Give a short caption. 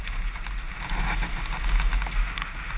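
Wind rushing and buffeting over a GoPro action camera's microphone on a mountain bike descending a rough, wet downhill trail at speed, with frequent rattles and knocks from the bike over the rough ground.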